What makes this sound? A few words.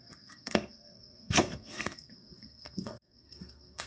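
cooking pot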